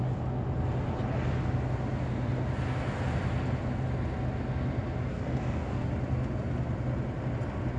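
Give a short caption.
Concrete mixer truck driving, heard from inside the cab.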